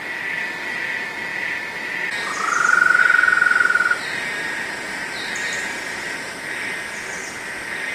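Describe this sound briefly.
Forest ambience: a steady chorus of insects.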